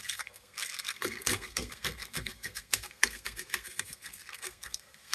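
Kitchen knife tip stabbing vent slits into the plastic film over a frozen-meal tray: a quick, irregular run of light clicks and taps.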